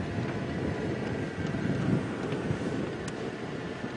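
Steady low rumble of wind on the microphone, with a few faint ticks.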